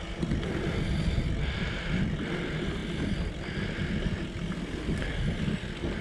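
Wind buffeting the microphone of a bicycle-mounted GoPro while riding, over the low rumble of the tyres rolling on a paved path.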